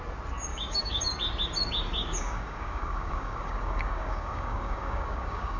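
A small bird singing a quick run of about six short, high chirps about half a second in, over a steady low outdoor rumble.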